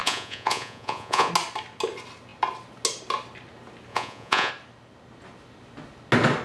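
A wooden spoon scrapes and knocks cooked rice out of a stainless steel pot into a wooden bowl: a quick run of sharp clacks and taps, then a pause and one louder knock near the end.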